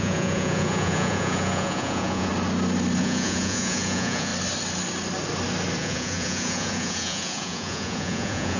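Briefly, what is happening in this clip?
CrossCountry Class 220 Voyager diesel-electric multiple unit under power as it pulls out of the platform.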